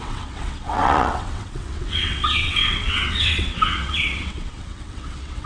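Whiteboard marker squeaking against the board in a quick run of short strokes as words are written, over a steady low hum.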